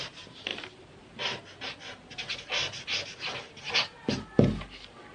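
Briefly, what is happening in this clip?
Felt-tip marker writing on paper: short, irregular scratching strokes.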